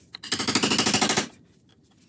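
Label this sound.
hand tool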